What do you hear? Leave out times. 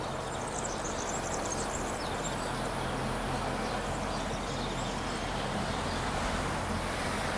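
Outdoor ambience with a steady low engine hum, under faint high chirps.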